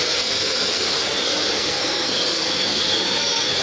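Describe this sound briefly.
Passenger coaches of an express train rolling away on the rails, a steady rushing hiss with faint wheel squeal that slowly fades as the train moves off.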